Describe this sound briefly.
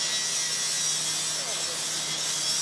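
A firefighter's gas-powered rotary saw cutting into a metal garage door.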